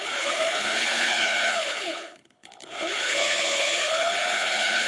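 Corded electric drill, its broken cord wiring just repaired, whining as the bit bores into a wooden board. It spins up, runs about two seconds, stops briefly as the trigger is let go, then starts again and runs on.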